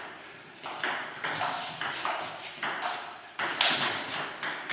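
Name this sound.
table tennis ball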